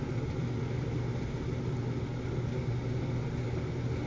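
Steady low hum with a faint hiss: room background noise with no distinct event.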